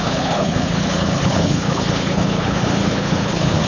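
Pressure washer running steadily: the machine's motor hums under the hiss of the water jet spraying against a car's body panels.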